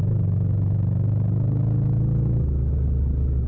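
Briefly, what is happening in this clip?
Yamaha MT-07's parallel-twin engine running at low speed in traffic, its pitch stepping up and down with throttle and gear changes.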